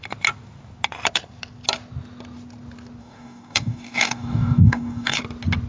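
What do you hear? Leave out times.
Irregular clicks, scrapes and rattles of a gloved hand and tool raking rodent droppings and chewed nesting debris off the top of a diesel engine.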